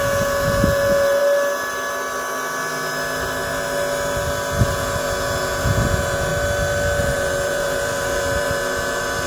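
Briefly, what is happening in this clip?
Battery-powered electric-hydraulic pump whining steadily as it drives the bale spear's cylinder, raising and rotating the spear frame.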